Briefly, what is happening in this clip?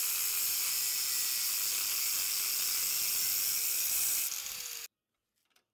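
Electric angle grinder with a thin cut-off disc.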